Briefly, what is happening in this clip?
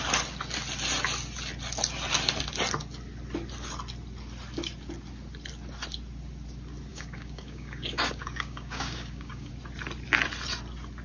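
Close-up chewing and biting of pizza, with irregular soft crunches and clicks over a faint steady hum.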